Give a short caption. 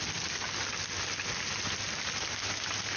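Heavy rain falling on wet pavement and puddles: a dense, steady patter of many small drops hitting the ground.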